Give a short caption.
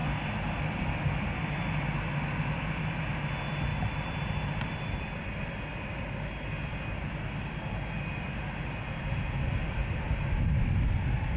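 Twin-engine jet airliner taxiing in at low power, a steady low engine rumble with a faint whine that slowly fades. Throughout, a high, fast, evenly spaced chirping of insects.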